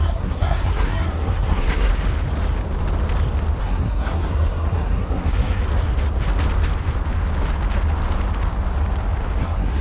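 Wind buffeting the microphone of a camera mounted on the roof of a car driving at highway speed: a loud, steady low rumble mixed with road noise.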